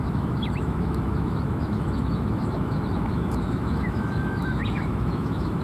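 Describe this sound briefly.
Steady low outdoor rush by a river, with faint, short chirps from small birds scattered throughout.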